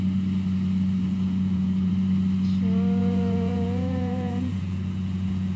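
Rice combine harvester's diesel engine running with a steady drone as it works through the muddy paddy. About halfway through, a short held higher tone sounds over it for under two seconds.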